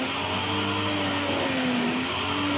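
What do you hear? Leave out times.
Sun Joe 2000 electric pressure washer running, its motor's pitch wavering up and down, with the steady hiss of the water jet spraying into a car's engine bay.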